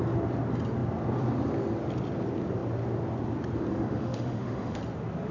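Steady low drone and rumble of outdoor background noise, with a few faint sharp clicks about four seconds in.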